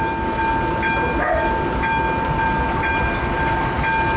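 A steady high tone that pulses about once a second, with soft hissing bursts about one and a half seconds in and near the end, as a steam locomotive approaches in the distance.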